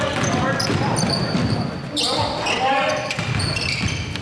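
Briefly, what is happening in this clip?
Basketball game in a gym: the ball dribbling on the hardwood floor and players' voices, echoing in the large hall.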